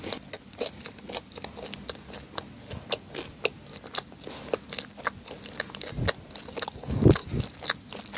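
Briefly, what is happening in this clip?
Close-miked chewing of a bite of hot dog sandwich, a sausage in a soft bun with mustard and ketchup, with many small wet mouth clicks and smacks. A few louder low thuds come through along the way.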